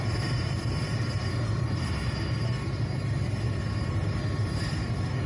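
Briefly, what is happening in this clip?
Mil Mi-8-family helicopter running on the ground with its rotors turning: a steady whine from its twin turboshaft engines over a low, rapidly pulsing rotor beat.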